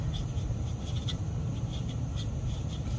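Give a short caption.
Felt-tip marker scratching and ticking lightly on cardstock while colouring, over a steady low hum.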